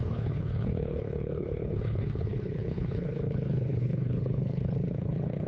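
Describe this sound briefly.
Several pit bike engines racing together, each revving up and falling away in turn, their pitches rising and dropping out of step with one another.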